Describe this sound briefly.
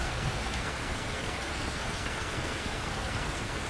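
Heavy rain falling steadily.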